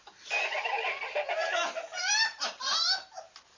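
Pet parrot vocalising: a harsh, buzzy call from about half a second in, then a run of high, rising laugh-like notes.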